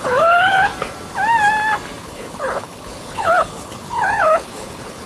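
Newborn dachshund puppy crying: about five short, high-pitched squeals, each bending up and down in pitch, stopping a little after four and a half seconds in.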